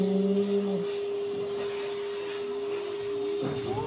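African grey parrot giving a hummed call that steps down in pitch and stops about a second in, with a few faint short glides near the end, over a steady hum.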